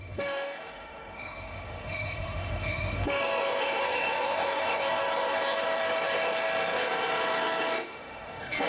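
Diesel locomotive's multi-chime air horn sounding a long blast that becomes much louder about two and a half seconds in, followed by several short toots before it cuts off.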